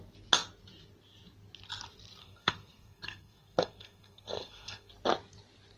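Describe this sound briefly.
A spoon stirring and scraping rice flour and water in a stainless steel bowl: many short clicks and scrapes of the spoon on the metal with the crunch of damp flour.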